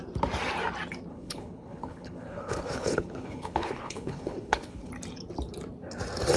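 A person eating instant ramen close to the microphone: several short, noisy slurps of broth and noodles off a spoon, with chewing between them; the loudest slurp comes about six and a half seconds in.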